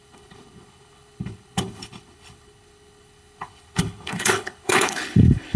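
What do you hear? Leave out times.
Hand-handling noises of a rubber umbrella valve being pushed out of its hole in a Tesla Model S battery pack housing from behind.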